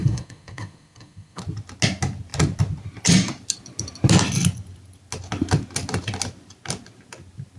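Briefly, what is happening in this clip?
Small Phillips screwdriver backing out the belt-clip screws on a Baofeng UV-5 handheld radio: quiet, irregular clicks and ticks as the driver works the screws.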